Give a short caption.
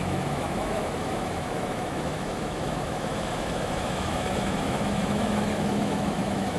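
Steady rumble of vehicle traffic and engines running, with a low hum and no sudden events.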